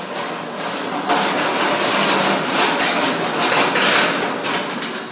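Metal roll-cage trolleys rattling and clanking as they are moved by an electric trolley mover, with a steady low hum underneath.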